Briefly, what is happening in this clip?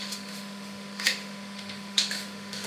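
Scattered clinks and knocks of kitchenware being handled on a counter: a metal pot lid, pans and a glass bottle.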